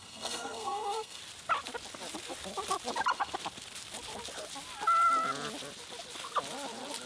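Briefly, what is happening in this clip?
A flock of chickens clucking, many short overlapping calls.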